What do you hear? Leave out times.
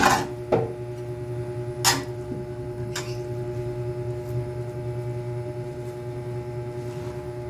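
Metal tongs clanking and scraping against a large aluminium pan as stir-fried rice noodles are tossed: irregular sharp clanks, about ten in all, over a steady low hum.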